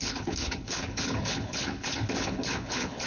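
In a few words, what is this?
ratchet wrench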